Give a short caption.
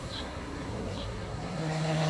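Ambulance engine running in the station bay.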